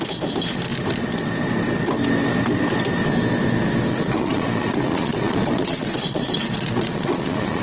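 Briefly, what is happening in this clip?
Babyplast micro-injection molding machine running with its sprue separator's motor-driven spindle turning: a steady mechanical hum with a faint high whine, broken by irregular clusters of light, sharp clicks.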